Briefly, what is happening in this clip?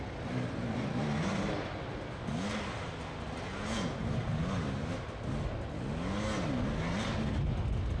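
Dirt bike engine revving up and down over and over in short throttle bursts as the bike climbs slowly over rocks.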